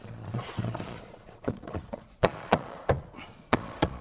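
Hand knocking and pressing on a BMW 4 Series door trim panel to seat its plastic retaining clips: a string of sharp knocks at irregular intervals, most of them in the second half.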